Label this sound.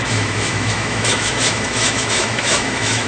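pencil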